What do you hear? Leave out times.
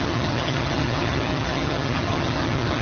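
Chicken frying in oil in a cast-iron skillet: a steady sizzle with faint crackles, over a low steady hum.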